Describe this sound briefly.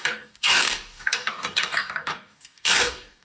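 Cordless drill-driver whirring in short bursts, between ratchet-wrench clicks and metal clanks, as bolts are run in to fit a tractor drawbar.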